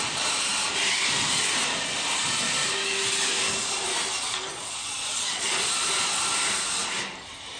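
Small FTC competition robots' electric drive motors and gearboxes whirring as the robots drive around the field. The steady, high-pitched whir briefly shows a short humming tone and drops away for a moment near the end.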